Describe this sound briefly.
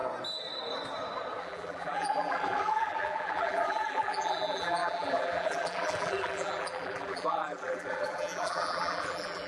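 Basketball game sound in a large gym: a basketball bounced on the hardwood court, with voices of players and onlookers echoing through the hall.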